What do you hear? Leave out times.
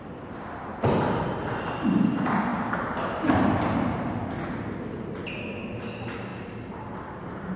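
Table tennis ball clicking off paddles and the table, a dozen or so sharp, ringing pings at irregular spacing, with some echo.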